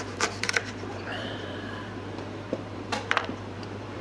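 Knife cutting through a rock-hard frozen mackerel behind the head: a few sharp cracks and crunches in the first second and again after about three seconds, over a steady low hum.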